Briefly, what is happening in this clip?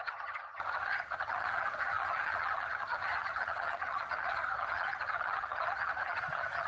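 Breeding chorus of male wood frogs (Rana sylvatica).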